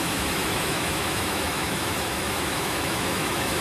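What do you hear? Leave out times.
Jet engine of a jet-powered pickup truck running loud and steady on the drag strip's starting line.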